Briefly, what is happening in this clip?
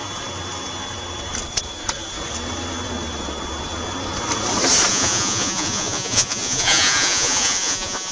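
Steady engine and road noise heard inside a moving vehicle, with a thin, steady high whine throughout.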